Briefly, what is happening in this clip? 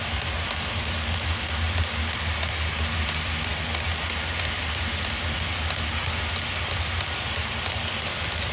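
HO-gauge model freight train of two-axle boxcars rolling past close by.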